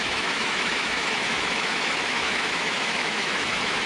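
Heavy rain mixed with hail pouring down steadily as a dense, even hiss.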